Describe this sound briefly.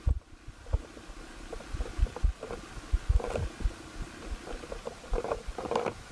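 Underwater camera recording of water movement: irregular low thumps against the camera housing with short muffled bursts of water noise.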